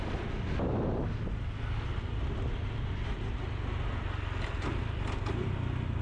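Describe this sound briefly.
Honda Super Cub C125's single-cylinder four-stroke engine and exhaust running while riding, its note changing a few times with the throttle.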